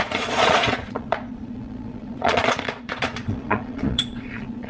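A paper sugar bag crinkling loudly as it is handled, in two spells, the first at the start and the second about two and a half seconds in. A few light clicks follow near the end as a glass spice jar is handled and opened.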